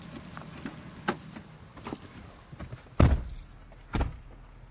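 Getting into a truck: scattered light clicks and jangling of keys, then a heavier thud about three seconds in and a smaller one about a second later.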